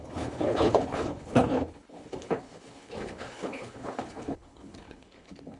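Corrugated plastic conduit being uncoiled and pulled into a plywood cabinet: rustling and scraping with scattered knocks against the wood, busiest in the first two seconds, then quieter handling.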